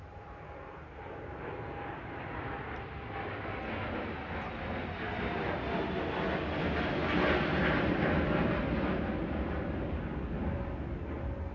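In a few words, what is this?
engine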